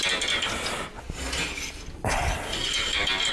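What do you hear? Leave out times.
Glass-removal cutting wire sawing through the urethane bonding of a glued-in van window, pulled in several strokes that twang and squeal like a badly tuned guitar.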